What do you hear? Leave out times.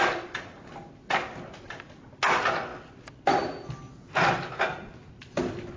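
Forearms and hands knocking against the wooden arms and trunk of a Wing Chun wooden dummy, a long run of sharp wooden knocks, often in quick groups of two or three.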